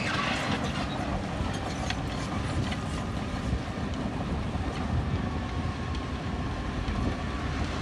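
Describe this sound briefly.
Crawler bulldozer's diesel engine running steadily under load.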